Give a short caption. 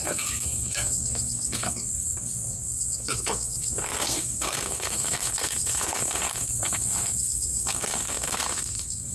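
A steady chorus of crickets and other insects chirring.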